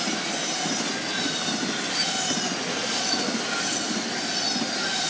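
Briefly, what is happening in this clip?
Cars of a BNSF intermodal freight train rolling past at speed: a steady rumble of wheels on rail, with repeated short high-pitched wheel squeals throughout.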